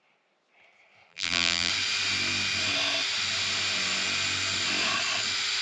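Cordless impact driver hammering a long screw into a wooden 2x4. It starts abruptly about a second in and runs loud and steady.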